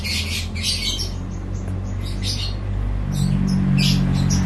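Small birds chirping in short, repeated calls over a steady low hum that grows louder about three seconds in.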